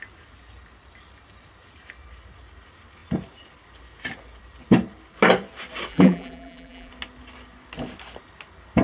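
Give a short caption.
Scattered small clicks and knocks of a new water pump being handled and turned over while its rubber O-ring gasket is fitted.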